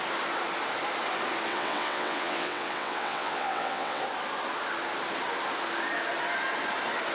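Artificial pool waterfall pouring steadily into the pool: a constant, even noise of falling water.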